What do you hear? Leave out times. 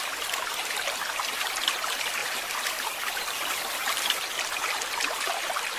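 A babbling stream: water running and trickling steadily over stones.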